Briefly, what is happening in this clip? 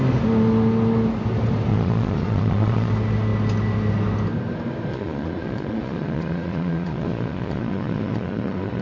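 BMW E46 330i ZHP's M54 3.0-litre inline-six, heard from inside the cabin. The revs fall away.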